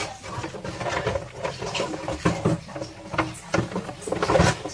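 Handling noise from a Saeco Minuto coffee machine being reassembled: irregular clicks, knocks and rattles as the internal parts are pushed into the housing, with one louder knock near the end.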